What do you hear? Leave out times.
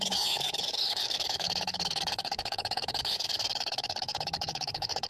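Nestlings begging for food: a continuous, rapid, high-pitched chittering.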